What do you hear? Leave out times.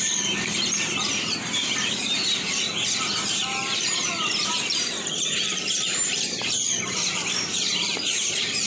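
Otters chirping with a dense, continuous run of high-pitched squeaks while they play and eat in a shallow tub of water.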